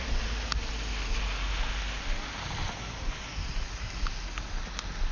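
Steady hiss of rain with wind rumbling on the body-worn microphone, and a few faint sharp clicks.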